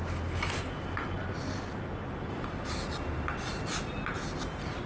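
Chalk scratching on a small writing slate in several short strokes, with a few sharp taps as the chalk meets the slate.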